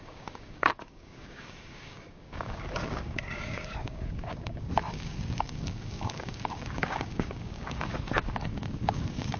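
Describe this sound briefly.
Wood campfire burning.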